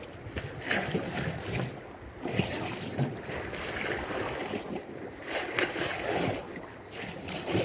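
Small sea waves washing and lapping against the shore in irregular surges every second or two, with some wind on the microphone.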